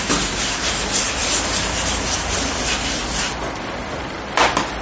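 A French-polishing rubber, a cotton pad over wadding, rubbed in circles over a wooden tabletop with a steady rubbing sound that stops after about three and a half seconds. Near the end come two sharp knocks, the second the loudest.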